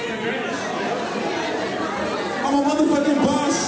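A man's voice through a handheld microphone and PA, with crowd chatter around it.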